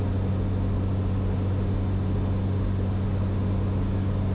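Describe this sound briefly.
Cirrus SR20's piston engine and propeller running steadily, heard inside the cockpit as a loud, even drone.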